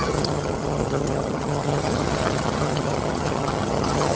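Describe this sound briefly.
Steady seaside ambience.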